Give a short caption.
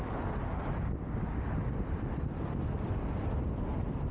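Steady wind noise on a bicycle-borne camera's microphone while riding, a continuous low rumbling rush, with city street traffic mixed underneath.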